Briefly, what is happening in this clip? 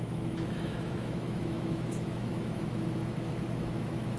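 Steady low room hum from equipment or ventilation, even throughout, with a few faint ticks.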